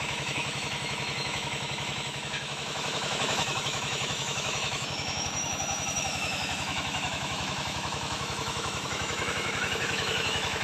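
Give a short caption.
Small engine of a homemade concrete mixer running steadily.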